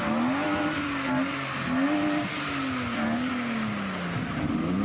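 Car engine revving up and down repeatedly, its pitch climbing and falling back several times.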